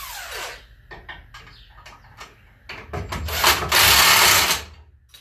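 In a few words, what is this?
power tool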